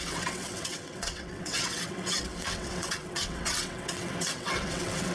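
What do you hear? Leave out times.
Sliced fresh shiitake mushrooms and garlic sizzling in hot oil in a pan, with metal tongs clicking and scraping against the pan as they are stirred and tossed.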